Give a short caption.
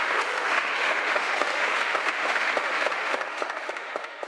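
Audience applauding.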